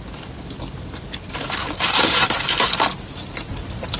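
Mostly near silence. About two seconds in comes a brief crinkling rustle of fingers in a foam takeout box picking up fries, with a sharp click near the end of it.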